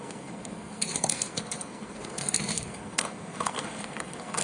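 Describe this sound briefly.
Wooden pencils clicking and clattering against one another as they are handled and pulled from a pencil box: scattered taps.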